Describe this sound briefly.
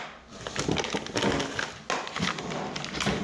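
Goods and packaging being handled: irregular clatter, knocks and crinkling.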